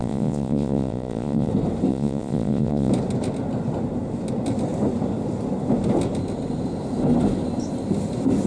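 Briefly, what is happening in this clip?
Steady rumble of engine and wheels inside a diesel railcar on the move, with occasional sharp clicks of the wheels over rail joints.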